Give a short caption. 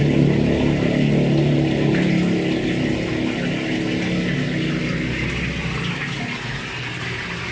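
Water pouring from a pond filter outlet and splashing steadily into the pond surface, with a low steady hum beneath.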